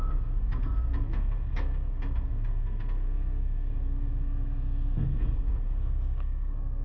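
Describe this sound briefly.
Caterpillar hydraulic excavator's diesel engine running steadily, heard from inside the cab.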